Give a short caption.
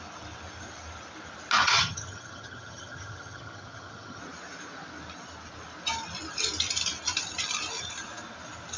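A steel spoon stirring and scraping thick, reduced milk (rabri) in a nonstick kadhai, in scattered spells.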